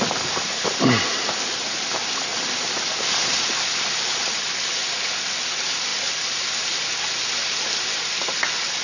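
Steady rush of a small waterfall pouring down a rock face into a pool, with a short falling sound about a second in and a single click near the end.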